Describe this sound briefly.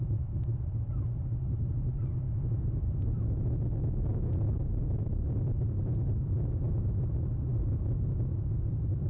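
Steady, loud low rumble of wind buffeting an outdoor webcam microphone.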